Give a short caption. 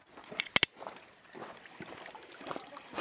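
Footsteps crunching irregularly on a gravelly, rocky trail, with water trickling over the stones underfoot.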